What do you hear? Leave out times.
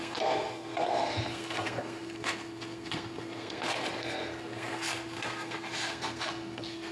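Hands handling a small cardboard trading-card box and its plastic shrink-wrap: irregular scratches, taps and rustles.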